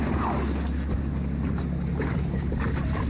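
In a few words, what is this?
boat engine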